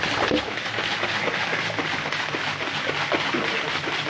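Protein shaker bottle being shaken hard, liquid sloshing and rattling inside in a quick, fairly even rhythm, with one sharp knock about half a second in.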